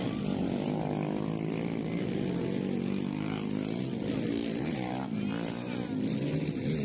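Several dirt-bike engines revving hard as the motocross bikes race past, their pitches rising and falling across one another.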